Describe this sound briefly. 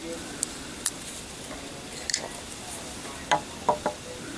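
Sharp metallic clicks of a custom Damascus folding knife's blade being flicked open and snapped shut, about half a dozen clicks at uneven intervals.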